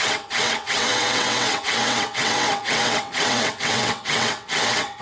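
Milwaukee M12 FID2 brushless impact driver driving a small screw in its self-tapping screw mode, the motor spinning up and cutting out in quick short bursts about three a second, with one longer run about a second in.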